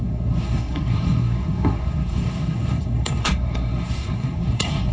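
A few light clicks and taps as a small circuit board and LED display module are handled and set down on a plastic cutting mat, the sharpest two close together about three seconds in. A steady low hum runs underneath.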